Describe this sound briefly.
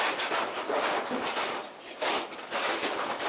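Vinyl sheet flooring being handled on the floor: the sheet rustles, slides and scrapes as it is folded back and pressed into place along the wall.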